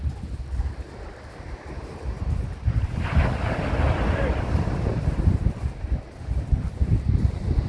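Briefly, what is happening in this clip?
Wind buffeting the microphone, with small waves washing on the shore.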